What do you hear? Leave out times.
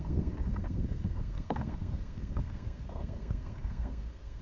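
Kayak being paddled: water splashing and lapping at the hull in irregular small splashes, over a steady low rumble of wind on the microphone.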